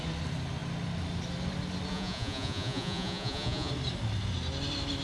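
Autocross race cars' engines running hard on a dirt circuit, their pitch rising and falling as the drivers accelerate, lift and shift.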